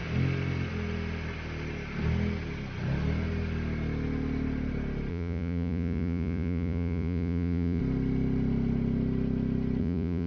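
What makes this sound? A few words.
car engine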